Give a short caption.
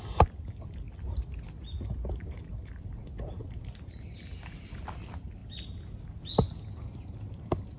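Two cats eating at close range, lapping milk from a shallow bowl with soft, quick wet clicks.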